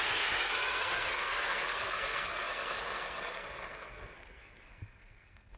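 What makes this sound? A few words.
firework fountain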